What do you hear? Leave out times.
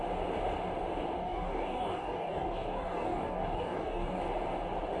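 Passenger train running steadily across a steel truss bridge, heard from inside the carriage: an even, continuous rumble of wheels on rails and the bridge structure.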